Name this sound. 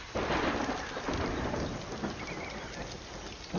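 thunder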